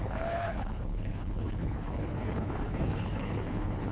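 Propeller aircraft engine running loud and steady, heard from inside the cabin of a small plane on the runway. A short higher wavering tone sounds over it about half a second in.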